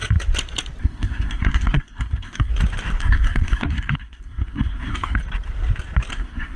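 Footsteps of a player running on gravel, with gear knocking, mixed with sharp irregular pops of paintball markers firing, some in quick clusters, over a low rumble of handling and wind on the microphone.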